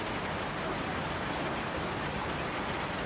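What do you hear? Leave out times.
Steady, heavy rain falling on surfaces.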